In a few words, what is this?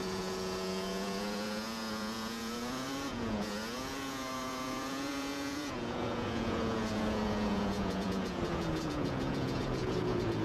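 ATV engine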